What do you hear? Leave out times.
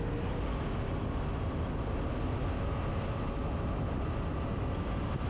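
Yamaha MT-07's 689 cc parallel-twin engine accelerating hard through the gears.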